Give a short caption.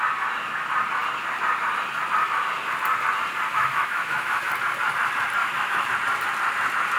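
OO gauge model goods train of coal wagons running on the layout.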